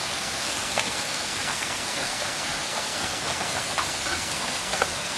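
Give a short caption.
Steady rush of running water at a small mountain-stream dam, with a few faint knocks.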